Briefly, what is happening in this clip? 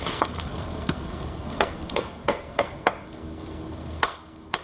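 Hatchet splitting kindling on a wooden chopping stump: a string of sharp, irregular knocks, some in quick runs of three or four, over a steady rushing background.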